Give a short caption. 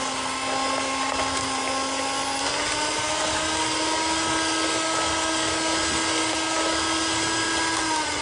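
Electric hand mixer with spiral hooks running steadily, a motor whine, as it works butter, flour and sugar into streusel crumbs.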